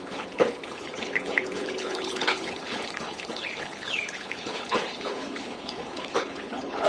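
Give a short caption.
Kitchen food-preparation noises: metal utensils and dishes clinking and knocking.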